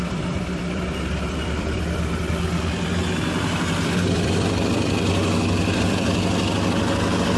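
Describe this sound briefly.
Mack V8 diesel truck engine pulling a trailer loaded with a bulldozer, heard from the load behind the cab with its twin exhaust stacks.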